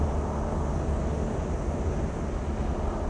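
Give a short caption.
Road noise heard from inside a moving vehicle.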